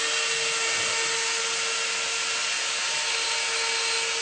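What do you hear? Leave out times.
CNC router spindle running and its cutter milling a wooden pattern during a finishing pass.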